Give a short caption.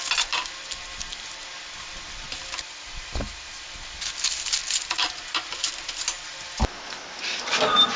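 Handling noise: crinkly baking paper and plastic scraps rustling, and a metal baking tray clinking and scraping as it goes into a small electric oven.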